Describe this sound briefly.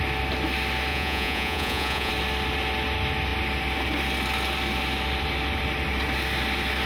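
Bucher Schoerling CityFant 6000 vacuum sweeper's hand-held suction hose drawing a loud, steady rush of air over a steady fan hum, with a few sharp knocks and clatters as debris is sucked into the hose.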